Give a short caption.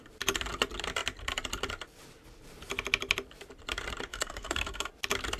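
Fast touch-typing on a mechanical keyboard with stock Gateron Brown tactile switches: a dense, rapid run of key clacks with a few short pauses.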